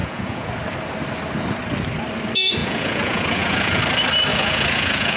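Steady rush of muddy floodwater flowing past the bridge. About two and a half seconds in, a vehicle horn gives one short toot.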